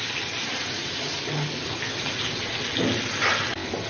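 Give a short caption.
Chopped onions frying in hot oil in a kadhai.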